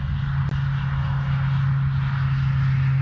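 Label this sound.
airplane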